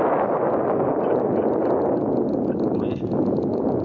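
Wind buffeting the camera microphone: a loud, steady rush of noise with no words over it.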